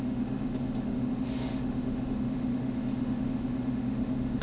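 Steady low electrical background hum, with a faint click about a second in and another near the end.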